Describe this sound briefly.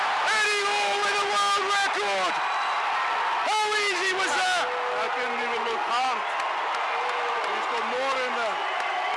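Excited men yelling and cheering in long, high held shouts, several voices at once over crowd noise, as a 463 kg record deadlift goes up and is locked out.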